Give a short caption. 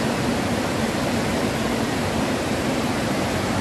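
Steady rush of river water pouring down a weir spillway into the pool below.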